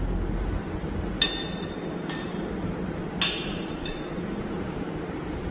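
Metal spoon clinking against a glass plate four times as food pieces are scooped up for weighing, each clink short and ringing, the first and third loudest. A steady low hum runs underneath.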